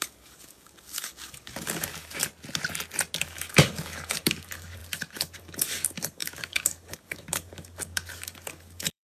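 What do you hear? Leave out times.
Slime being pressed, torn and kneaded by hand, giving dense, irregular crisp crackling and popping.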